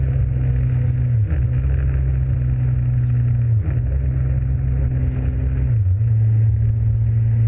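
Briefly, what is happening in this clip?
Motorcycle engine running under way on the open road.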